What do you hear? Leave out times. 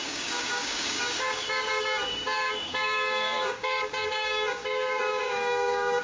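Several car horns honking together in long, overlapping blasts with brief breaks.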